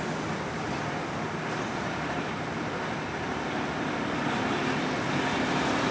Santiago de Cuba, calle Aguilera, traffic
10 December 2003, 17:20